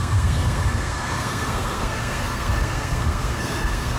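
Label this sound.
engine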